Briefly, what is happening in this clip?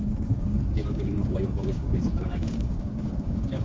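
Steady low rumble of a moving bus, its engine and road noise heard from inside the cabin.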